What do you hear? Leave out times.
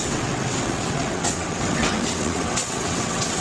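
Dosa sizzling on a griddle, with irregular sharp knocks and clinks of metal utensils on the pan and containers.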